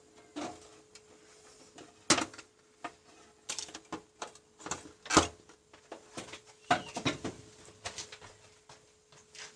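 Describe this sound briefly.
Handling noise from cables being routed and plugged into a desktop computer case.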